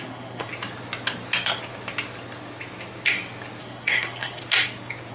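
Left grip panel of a Walther P38 CO2 pistol being fitted back onto the frame and pressed home: a scatter of small clicks and taps, the two loudest near the end.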